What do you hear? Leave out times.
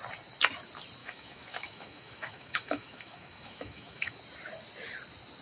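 Steady, high-pitched chirring of crickets, with scattered soft clicks and smacks of rice being eaten by hand from a metal bowl.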